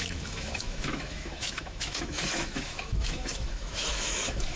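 Eating sounds: fingers working noodles on the plates, lips smacking and noodles being slurped, with scattered small clicks. A low thump comes about three seconds in, and a brief slurp-like hiss about a second later.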